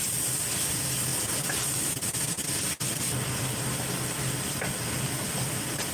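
Beef sizzling as it stir-fries in a stainless-steel wok, stirred with a wooden spatula, with a couple of faint knocks of the spatula against the pan.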